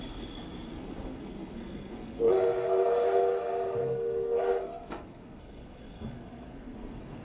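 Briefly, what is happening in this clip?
Steam locomotive pulling away, its rhythmic exhaust chuffing and wheel noise fading as it leaves.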